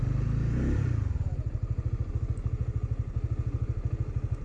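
Honda CB150X's single-cylinder engine running at low revs, settling after about a second and a half into an even, rapid beat of firing pulses.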